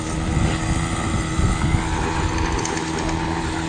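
An engine running steadily at a constant pitch, with some uneven low rumbling over it.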